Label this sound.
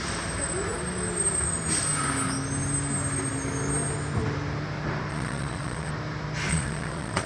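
bus engine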